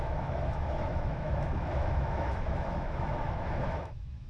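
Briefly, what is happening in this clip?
Passenger train running along the track, heard from inside the carriage: a steady low rumble with a loud rushing hiss of wheel and running noise.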